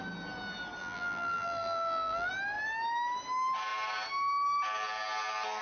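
A siren sounding, its pitch winding slowly down and then sweeping back up and holding high, with two horn blasts, a short one about three and a half seconds in and a longer one near the end.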